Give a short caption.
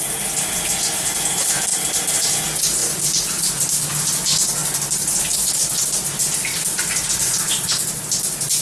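Shower running: spray falling on a person and a tiled floor, a steady hiss full of small splashes and drips.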